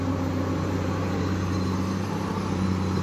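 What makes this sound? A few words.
excavator engine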